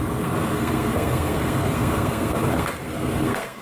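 Steady room background noise, an even fan-like hum and hiss, dropping away a little before the end.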